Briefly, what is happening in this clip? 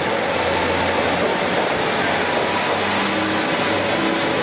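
KiHa 40-series diesel railcars moving past along the platform: diesel engines running and steel wheels on the rails, a steady, even train noise.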